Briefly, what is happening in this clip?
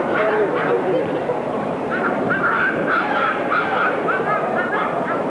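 Staffordshire Bull Terriers barking and yapping again and again over the steady chatter of a crowd.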